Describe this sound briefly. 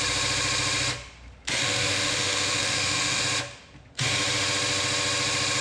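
Cordless drill turning an oil-pump priming tool to pump oil through a freshly rebuilt V8 and prime it before first start. It runs at a steady pitch in repeated stretches.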